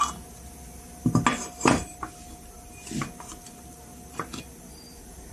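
Irregular knocks and clinks of a metal amplifier chassis being handled and shifted on a workbench, about half a dozen, the loudest about one and a half seconds in. A faint steady tone lies underneath.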